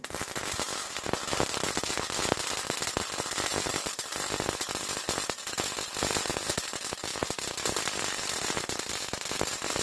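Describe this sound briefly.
Wire-feed (MIG) welding arc crackling steadily as a bead is laid on a lock part.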